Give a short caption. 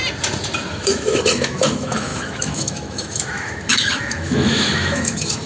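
Irregular clinks, knocks and scrapes of a wire budgie cage and a clay-pot nest being handled and opened.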